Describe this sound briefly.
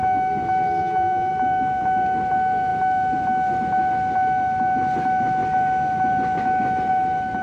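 Railway level-crossing warning bell sounding one steady tone in an even, unbroken pulse.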